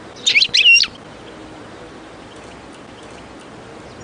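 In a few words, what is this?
goldfinch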